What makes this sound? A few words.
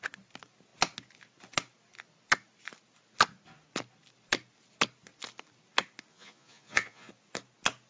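slime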